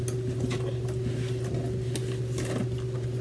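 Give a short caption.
A steady low hum with a fainter higher steady tone above it, room background with no speech.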